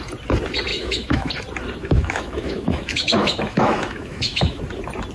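Footsteps on a paved path, one step about every 0.8 seconds, with light scuffing between the steps.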